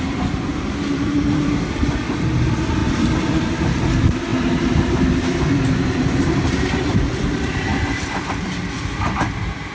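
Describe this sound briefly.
Sydney Trains Waratah electric train pulling out of the platform.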